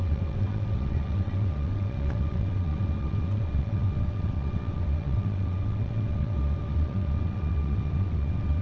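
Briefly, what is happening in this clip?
Steady cabin noise of a jet airliner descending, a low rumble of engines and airflow heard from a window seat over the wing, with a thin steady whine on top.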